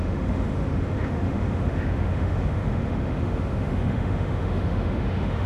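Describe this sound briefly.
Loaded Panamax bulk carrier passing close, its engines droning steadily with several low hum tones.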